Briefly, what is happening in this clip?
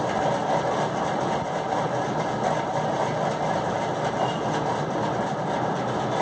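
A steady mechanical drone, like a motor or engine running, unchanging throughout.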